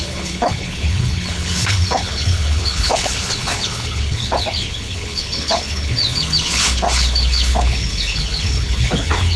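Bird calls: short low clucks and high chirps scattered irregularly throughout, over a steady low rumble.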